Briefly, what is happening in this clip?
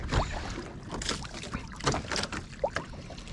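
Water lapping against the hull of a fishing kayak, with irregular small knocks and clicks and a low rumble of wind on the microphone.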